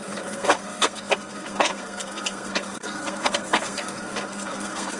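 Small electric motor running with a steady hum, overlaid by irregular sharp clicks and taps; the hum cuts off near the end.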